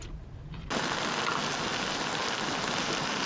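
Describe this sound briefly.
Food sizzling in a hot metal wok of whole chickens and cabbage.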